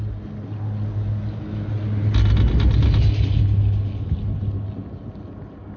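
Chairlift grip on a 1999 Poma high-speed detachable quad rolling over a tower's sheave train: over a steady low hum, a loud rumbling clatter of rapid clicks starts about two and a half seconds in and lasts about two seconds.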